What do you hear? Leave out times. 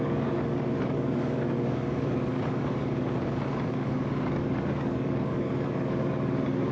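1998 Honda VT1100 Shadow Ace Tourer's 1100 cc V-twin engine running steadily under way, heard from the rider's chest.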